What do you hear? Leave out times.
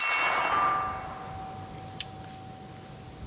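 A single shot from a Little Badger .22 long rifle.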